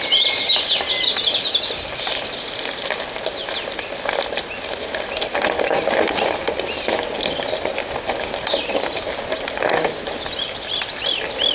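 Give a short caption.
Small birds chirping and singing on and off, over scattered knocks and rattles of a bicycle rolling over a rough gravel track.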